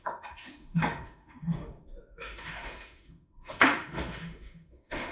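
Cardboard shipping boxes being cut open and handled: scattered rustling and scraping, a thump at the start and one sharp knock about three and a half seconds in.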